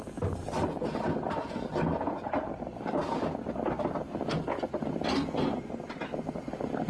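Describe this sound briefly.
Narrow-gauge steam locomotive and train clanking and knocking irregularly, with metallic clatter over a steady low rumble.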